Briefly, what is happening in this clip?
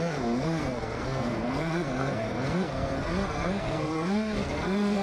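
Dirt bike engine being ridden.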